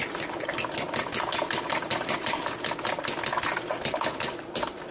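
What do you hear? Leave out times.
Metal fork scrambling a raw egg in a glass mixing bowl: rapid, uneven clicking and tapping of the tines against the glass.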